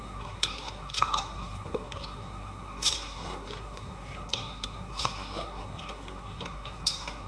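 Close-miked chewing of juicy pineapple chunks: irregular wet clicks and small crunches from the mouth, a cluster of louder ones about a second in.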